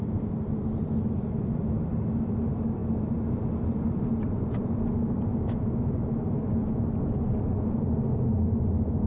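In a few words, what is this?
car interior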